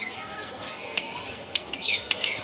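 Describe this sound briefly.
Small birds chirping repeatedly in the background, with a few light taps and scrapes of chalk on a blackboard.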